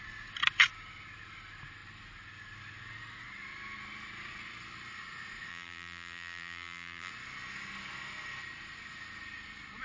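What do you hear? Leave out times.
Can-Am Outlander 650 ATV's V-twin engine running steadily at low trail speed.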